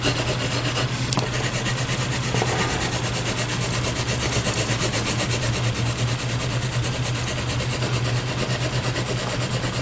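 Caran d'Ache Full Blender pencil rubbing back and forth over a layer of colored pencil on paper, blending it: a faint, dry scratching in quick regular strokes, about four a second.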